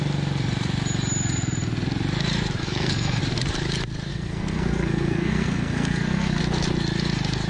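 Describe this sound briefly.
Motorcycle engine running steadily under way on a dirt track, heard up close from the handlebars, with a fast pulsing note.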